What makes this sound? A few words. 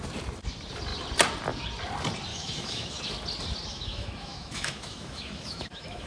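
outdoor ambience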